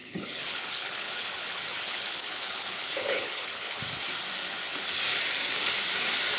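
Chopped vegetables sizzling in hot oil in a terracotta kadhai, a steady frying hiss. It starts abruptly about half a second in and gets louder near the end as a wooden spatula stirs the pan.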